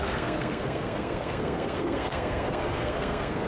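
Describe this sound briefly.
Waves washing against the rocks and a boat's hull, with steady wind on the microphone and a few short, sharp hits.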